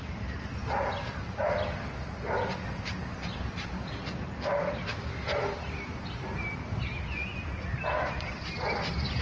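A dog barking, about eight short barks at uneven intervals.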